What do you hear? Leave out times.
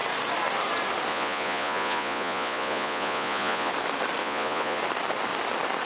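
Steady heavy rain, a dense even hiss of drops pattering close by on an umbrella just overhead and splashing on wet pavement.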